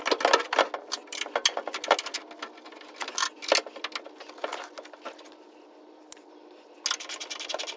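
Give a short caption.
Rapid metallic clicking and rattling from hand-tool work at a car door's hinge.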